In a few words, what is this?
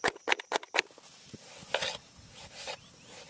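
knife chopping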